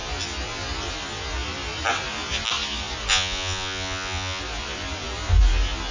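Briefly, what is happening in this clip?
Sharp, irregularly spaced clicks of a white-backed woodpecker's bill striking rotten birch wood, about eight in all, over a steady low hum, with a few dull low thuds between them.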